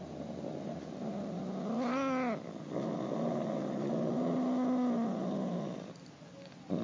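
Persian cat growling in a low rough rumble, with a short moaning yowl about two seconds in and a longer low moan a couple of seconds later: an angry, irritated cat. Near the end a louder wavering yowl starts.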